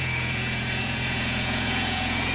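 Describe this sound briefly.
Engine of a small loader-backhoe tractor running steadily as it works.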